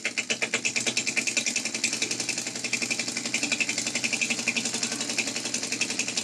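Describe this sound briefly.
Homemade compressed-air piston engine running fast.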